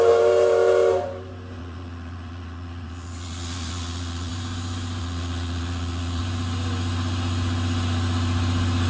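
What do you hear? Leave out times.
Whistle of steam locomotive C11 123, a 1947 Hitachi C11 tank engine.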